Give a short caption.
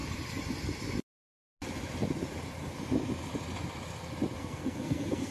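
Rice combine harvester running while it cuts a paddy field, heard under uneven wind buffeting on the microphone.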